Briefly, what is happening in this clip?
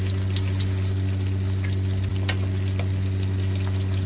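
Chicken pieces shallow-frying in hot oil.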